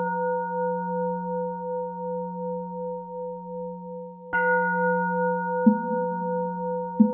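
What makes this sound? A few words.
bell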